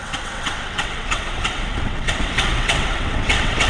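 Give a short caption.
Scattered sharp clicks.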